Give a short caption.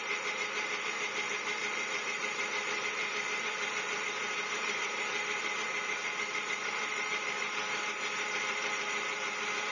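Homemade 4-axis CNC machine cutting a spinning wooden blank into a sphere with a 6 mm two-flute end mill. The spindle runs with a steady whine at several fixed pitches over the continuous noise of the bit cutting wood, unbroken throughout.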